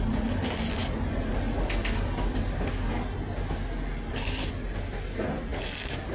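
Four short, high-pitched metallic clinks over a steady low hum, typical of metal pieces being handled during roofing work.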